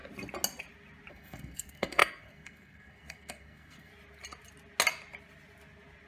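Adjustable wrenches clinking and knocking against a nut and bolt as the nut is tightened: a few separate sharp metal clicks, the loudest about two and five seconds in.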